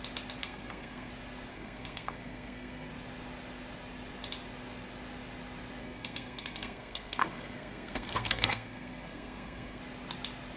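Computer mouse clicks and keyboard keystrokes: scattered single and paired clicks, with a quick run of keystrokes about eight seconds in, over a steady low hum.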